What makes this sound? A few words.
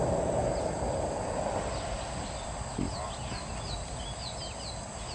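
insects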